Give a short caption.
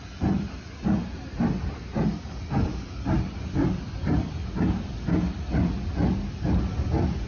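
A steam locomotive pulls away with a train.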